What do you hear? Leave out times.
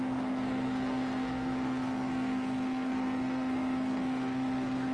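MG ZR 105 race car's 1.4-litre four-cylinder engine running hard at high, steady revs.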